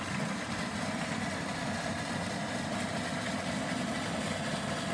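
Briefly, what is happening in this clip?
Small steam engine of a ride-on steam lawnmower running, with a steady hiss of escaping steam.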